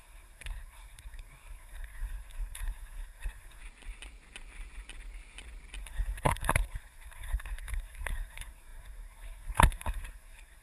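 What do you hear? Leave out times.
Mountain bike riding fast down a dirt singletrack, heard from a camera mounted on the bike. A steady low wind rumble on the microphone runs under frequent knocks and rattles as the bike jolts over bumps and roots, with four hard jolts standing out.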